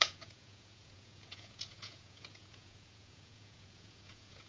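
A sharp plastic click of an Eachine E5C transmitter's power switch being flicked, followed by a few light clicks and taps as the plastic case is handled and turned over. The switch is being worked on a transmitter that will not power on.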